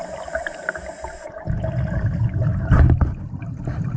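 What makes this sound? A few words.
scuba bubbles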